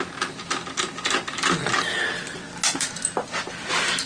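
Small screws being undone from a laptop's hard drive and handled: a run of light clicks and taps of a screwdriver and small metal parts, with a sharper click a little under three seconds in.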